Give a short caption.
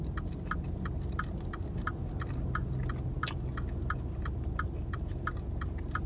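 A person chewing and biting crinkle-cut French fries with the mouth close to the microphone, over a fast, even ticking that runs throughout.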